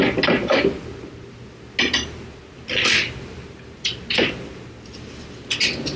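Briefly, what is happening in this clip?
Short clicks, knocks and rattles of hand work on a car's hood as a plastic heat-extractor hood vent and its fittings are handled and fitted back in.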